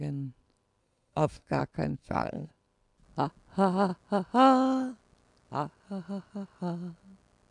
Sound effects > Human sounds and actions
Ich bin gemein -Grerman
female, voice, talk, gernan